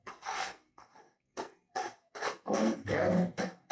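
Spatula scraping and rubbing against a plate in a run of short strokes that grow louder toward the end, the loudest about three seconds in.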